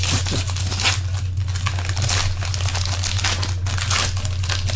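Trading-card pack wrapper being torn open and crinkled by hand, a run of irregular crackles, over a steady low hum.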